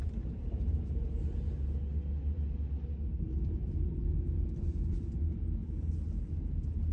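Steady low rumble inside a moving car's cabin from the engine and tyres on the road while driving, with a faint hum that rises slightly about three and a half seconds in.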